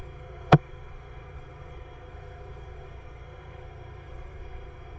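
A single sharp mouse-button click about three-quarters of a second in, over a steady low electrical hum from the recording setup.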